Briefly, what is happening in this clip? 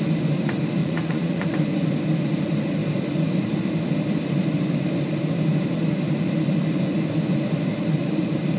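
Steady low rumble inside the cabin of a Boeing 737-800, its engines and airflow heard through the fuselage, with a faint high steady whine above it.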